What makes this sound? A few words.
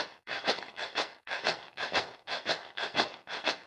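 scratching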